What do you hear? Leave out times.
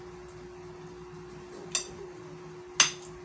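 Metal spoon clinking against ceramic plates while eating: four sharp taps spread out, the third the loudest, over a faint steady hum.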